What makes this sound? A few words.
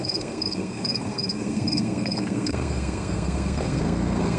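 cricket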